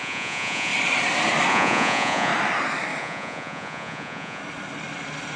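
Highway traffic passing: cars going by with a swell of road noise that peaks about one and a half seconds in and fades, then a three-wheeled auto-rickshaw approaching, growing louder near the end.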